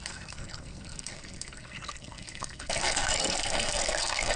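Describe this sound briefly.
Shallow forest creek trickling and splashing over rocks. It starts quieter with scattered light crackles and clicks.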